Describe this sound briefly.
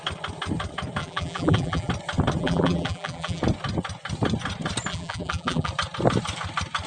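Kubota RD 65 DI-1S single-cylinder diesel engine on a Quick Impala two-wheel hand tractor, running with a chugging beat.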